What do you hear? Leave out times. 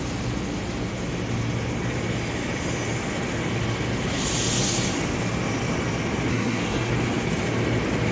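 Passenger coaches rolling slowly past behind a diesel locomotive, with a steady low rumble and clatter of wheels on the rails.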